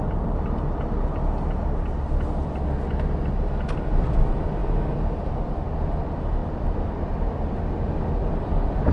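Cabin noise of a Mazda2 with the 1.5 L SKYACTIV-D four-cylinder turbodiesel under way: a steady low rumble of engine and tyres, with a brief louder bump near the end.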